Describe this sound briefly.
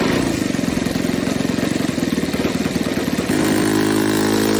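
Nitro model airplane engine running with its propeller turning, its note sinking slowly.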